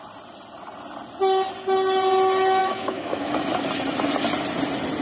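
Indian Railways electric locomotive sounding its horn as it passes at speed: a short blast, then a longer blast of about a second, on one steady pitch. The horn cuts off and the train rushes past with a rising rumble of wheels on rail and a low steady hum underneath.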